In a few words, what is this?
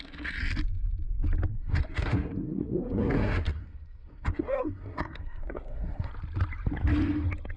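outboard motor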